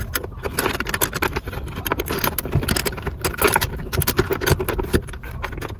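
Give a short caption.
Irregular clicks, taps and rustling of hands handling the front brake hose and cable and snapping them into their guide clip on a Vespa LX scooter's front fork and fender.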